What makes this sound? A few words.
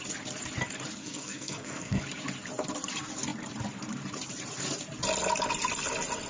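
water tap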